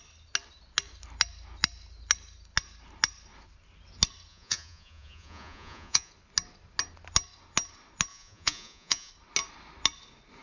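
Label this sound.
knocking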